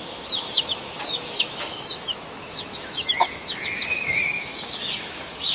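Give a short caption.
Chicks peeping.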